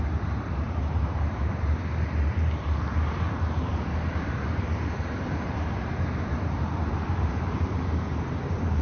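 Street traffic noise: a steady low rumble of road traffic, with a slight swell in the middle of the stretch.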